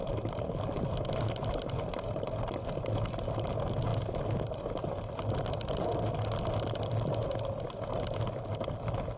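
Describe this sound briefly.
Bicycle riding over a dirt and gravel trail: tyres crunching and the bike and camera mount rattling, with many sharp clicks and knocks over bumps.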